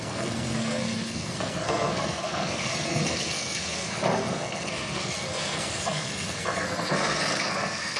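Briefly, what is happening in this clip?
Sumitomo hydraulic excavator's diesel engine running steadily under load while its bucket breaks and drags reinforced-concrete rubble.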